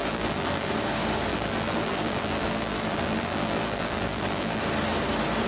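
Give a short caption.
Steady mechanical hum and rushing noise of railway station ambience.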